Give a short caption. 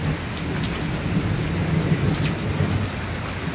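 Steady heavy rain.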